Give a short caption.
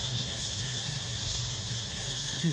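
Steady drone of an insect chorus over a low, even hum.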